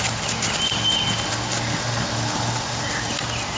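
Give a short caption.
Hoofbeats of a ridden horse moving over sand arena footing.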